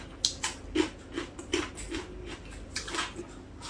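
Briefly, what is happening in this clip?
Close-up chewing of crisp raw vegetables: a run of small wet crunches and mouth clicks.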